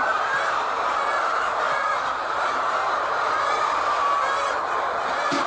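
A large flock of hens clucking and calling together in a steady chorus, with one sharp click about five and a half seconds in.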